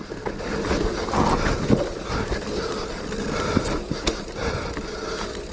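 Mountain bike riding fast down a dirt singletrack: a steady rumble of tyres on the trail and the rattle of the bike, with several sharp knocks as it hits bumps, roots and stones.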